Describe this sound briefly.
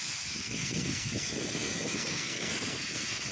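Snow hissing and sizzling steadily as a 1000-degree ball melts its way down into it, turning the meltwater to steam.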